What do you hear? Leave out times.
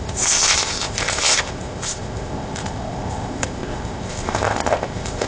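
Pages of a thick spiral-bound sketchbook, stuck with photos and fabric swatches, being handled and turned: scattered paper taps and crinkles.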